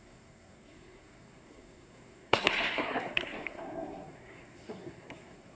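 Nine-ball break shot: a sharp crack as the cue ball smashes into the rack about two and a half seconds in, then the balls clattering and clicking off each other and the cushions, thinning out over the next few seconds.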